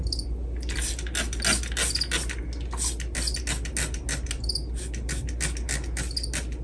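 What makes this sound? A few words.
spray bottle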